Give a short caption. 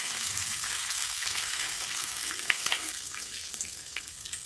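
Curry leaves, crushed garlic and mustard seeds sizzling in hot oil for a tadka, stirred with a spatula.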